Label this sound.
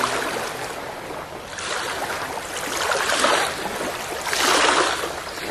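waves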